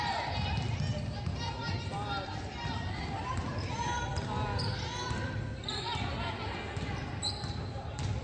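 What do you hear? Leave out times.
Basketball being dribbled and bouncing on a hardwood gym floor, with sneakers squeaking and players and spectators calling out. Everything echoes in the large gym.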